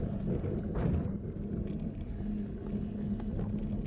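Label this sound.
bicycle tyre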